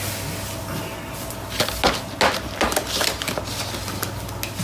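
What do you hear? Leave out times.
Kitchen clatter.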